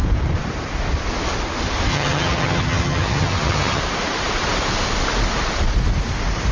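Ocean surf surging over a rock shelf, seawater washing across the ledges and pouring off their edges, with heavy wind buffeting on the microphone. The wash swells about one and a half seconds in, eases, and builds again.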